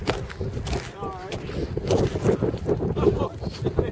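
Wind buffeting the microphone in a rough low rumble, with scattered short knocks and people's voices in the background.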